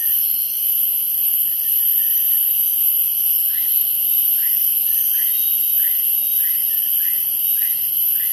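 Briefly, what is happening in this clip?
Borneo rainforest ambience: a steady, high-pitched drone of insects and cicadas.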